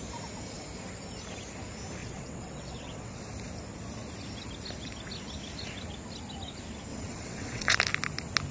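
Steady high-pitched drone of insects in roadside grass, with a quick run of sharp clicks near the end.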